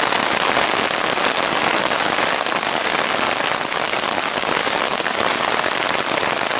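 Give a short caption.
Torrential rain pouring onto a river, a steady even hiss with no let-up.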